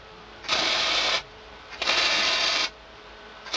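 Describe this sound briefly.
Lincoln flux-core wire-feed welder arc crackling in bursts.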